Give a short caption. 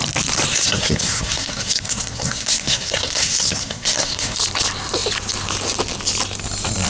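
Two-week-old pug puppies stirring in a pile close to the microphone: dense small crackles and snuffles of fur and bodies moving.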